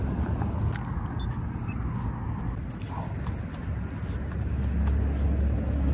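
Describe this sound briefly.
Road traffic beside a sidewalk.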